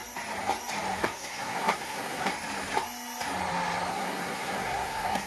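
Electric immersion blender running in a tall cup, blending a thick red pepper-paste marinade, its motor whining steadily with a soft knock about every half second. The motor dips briefly about halfway through, then stops just before the end.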